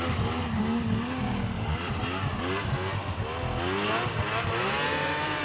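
Yamaha SX Viper triple snowmobile engine revving as the sled pulls away and runs across the field. Its pitch rises and falls with the throttle, then climbs in several rising sweeps in the last couple of seconds.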